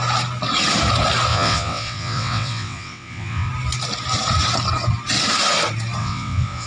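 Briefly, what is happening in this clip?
An elephant blowing air through its trunk.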